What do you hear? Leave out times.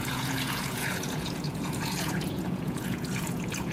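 Water poured in a thin stream into a glass bowl of dried shiitake mushrooms, faintly splashing and trickling as it fills the bowl to soak them.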